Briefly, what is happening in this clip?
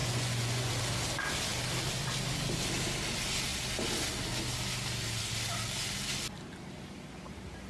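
Diced sausage sizzling in hot oil in a wok and being stirred with a spatula.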